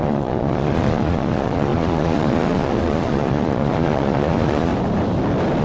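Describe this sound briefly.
Strong gusty wind blowing across an outdoor microphone, a steady rushing noise that swells a little in gusts.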